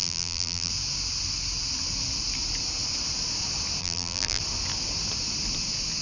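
A steady, high-pitched insect chorus filling the background, with a few faint crunches of a cat chewing dry kibble, clustered about halfway through.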